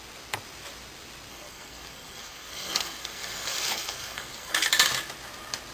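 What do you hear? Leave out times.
Corn snake striking and coiling around a live mouse, scuffling and knocking against the plastic enclosure floor: scattered light knocks.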